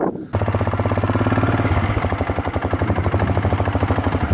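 A vehicle engine idling steadily, a fast even chugging that starts about half a second in.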